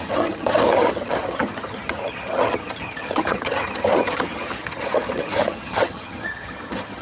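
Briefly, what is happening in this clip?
Monofilm windsurf sail and adhesive leech tape being handled and pressed down by hand: irregular soft rustles, crinkles and light taps.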